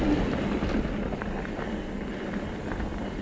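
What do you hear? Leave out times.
Mountain bike rolling downhill on a packed dirt trail.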